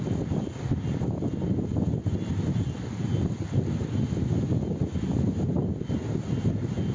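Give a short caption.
Heavy rain pouring down, a steady hiss.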